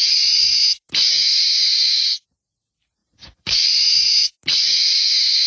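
Meerkat hissing: four loud hisses of about a second each, in two pairs, the second pair starting a little past halfway.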